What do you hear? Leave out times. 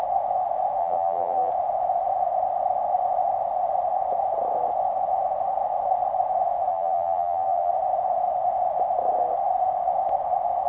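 Steady, muffled hiss confined to a narrow middle band, heard through a waterproof camera housing sitting underwater in a creek. Four faint, soft low knocks come through it.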